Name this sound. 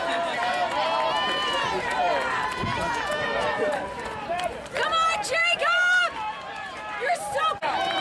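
crowd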